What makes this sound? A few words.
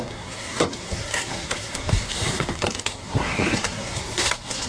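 car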